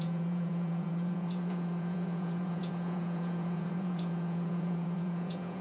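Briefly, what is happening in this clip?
Škoda 15TrM trolleybus standing with a steady electrical hum and occasional clicks.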